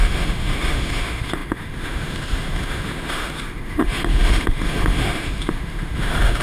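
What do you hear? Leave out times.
Skis sliding and scraping over packed snow.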